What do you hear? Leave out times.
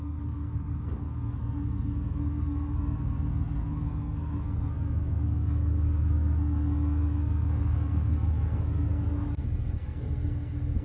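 An engine running steadily.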